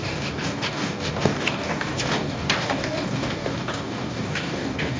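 Scissors snipping paper, several pairs at once, with paper rustling: a scatter of short, irregular light clicks and snips.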